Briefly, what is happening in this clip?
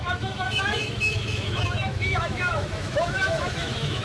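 Voices of people talking on a busy street over the steady low rumble of passing vehicle traffic.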